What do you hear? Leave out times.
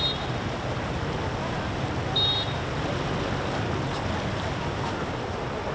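Steady rushing of a river in flood, its fast brown water running high.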